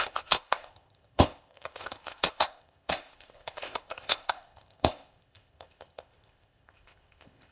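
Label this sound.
airsoft rifle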